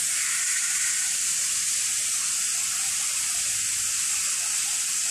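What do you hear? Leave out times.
Steady rushing hiss of water running into a rooftop water tank as it fills.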